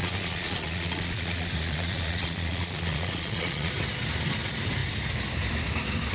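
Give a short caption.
Train running past on the rails close by: a loud, steady rumble of wheels and cars on the track.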